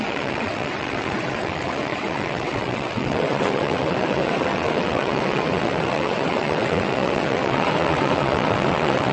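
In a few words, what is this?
stream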